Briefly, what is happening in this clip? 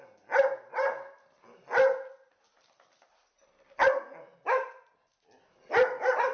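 A dog barking repeatedly in play.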